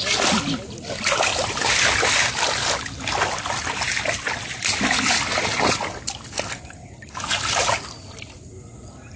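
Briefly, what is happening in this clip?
Shallow muddy water splashing and sloshing in irregular bursts as a large fish is grabbed by hand and thrashes, with quieter gaps between.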